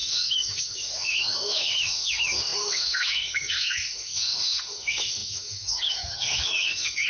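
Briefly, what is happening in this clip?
Several songbirds chirping and whistling together in a dense, continuous chorus of overlapping short calls and sweeping phrases.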